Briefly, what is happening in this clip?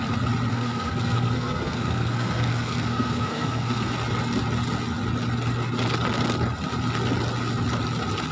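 Steady noise of heavy rain on the windscreen and roof, and of tyres on the wet road, heard inside a moving car over a low, steady engine hum.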